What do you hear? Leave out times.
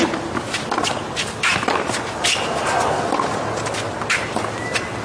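Tennis ball being bounced on a hard court before a serve.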